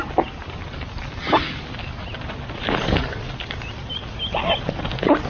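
Mallard ducks feeding in grass right beside the microphone: a handful of short, separate calls and pecking sounds, the loudest about five and a half seconds in.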